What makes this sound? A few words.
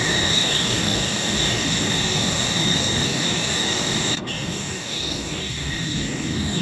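spray can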